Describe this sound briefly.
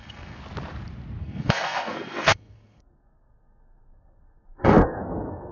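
Rifle fire from a 7.62 mm FN FAL.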